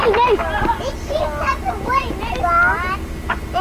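A toddler's voice babbling and squealing in short, high-pitched calls, without clear words.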